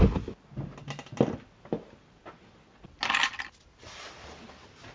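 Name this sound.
footsteps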